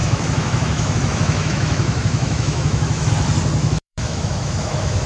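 Steady low background rumble with a hiss above it, broken by a short dropout about three and a half seconds in.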